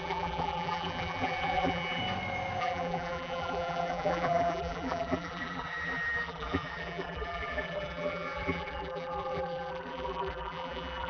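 Running sound inside an E233-6000 series electric train: a whine from the traction motors in several tones, falling slowly in pitch as the train slows, over a steady rumble of wheels on rail with scattered clicks.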